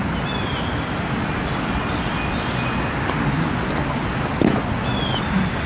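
A pitched baseball smacking into the catcher's mitt once, a single sharp pop about four and a half seconds in, over a steady high insect buzz and a few faint bird chirps.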